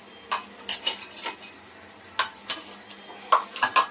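A spoon scraping and clinking against a pan in short, irregular strokes, stirring rice as it dry-roasts.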